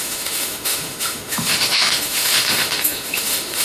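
A kitten and a dog scuffling on a laminate floor around a feather wand toy: irregular pattering, scratching and light knocks from paws, with one sharper knock about two seconds in.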